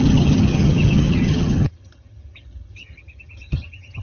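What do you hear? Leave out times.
A flock of ducklings peeping, many short high peeps in quick succession over a steady low rumble.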